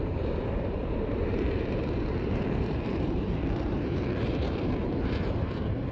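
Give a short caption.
Loud, steady jet engine noise from military jets flying over the air show.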